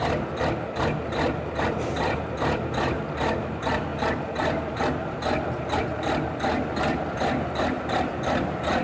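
Pulling semi truck's diesel engine idling loudly with an even, loping pulse of about three beats a second.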